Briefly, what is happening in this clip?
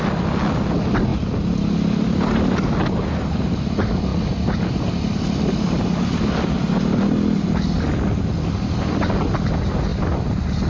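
Enduro motorcycle engine running under way, its note swelling and easing several times with the throttle, with wind rushing over the microphone.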